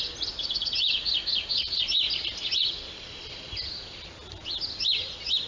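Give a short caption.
Garden songbirds singing, a string of short high chirps and phrases.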